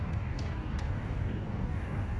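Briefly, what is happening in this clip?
Steady noise of road traffic, a constant low rumble of cars passing on a busy road.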